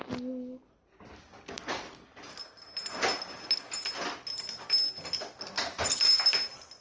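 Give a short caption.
Knocks, thuds and rustling as a handheld camera is carried and handled, with the bangs of a door being opened.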